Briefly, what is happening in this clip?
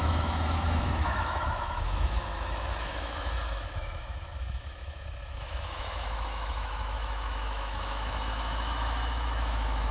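Skoda Kodiaq's 2.0 TDI four-cylinder diesel running under heavy load as the SUV ploughs through deep snow on front-wheel chains, its tyres churning and throwing snow.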